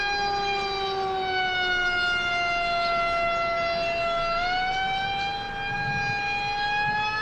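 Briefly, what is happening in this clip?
Whine of a 6S-powered electric flying wing's motor and propeller in fast flight. It is a high whine with many overtones. It slides slowly down in pitch.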